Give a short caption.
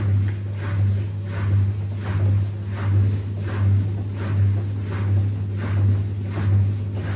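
Front-loading washing machines mid-wash.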